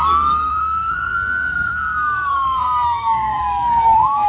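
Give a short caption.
Fire engine siren wailing, each cycle rising quickly and falling slowly; the sweeps speed up and grow fainter as the engine drives away.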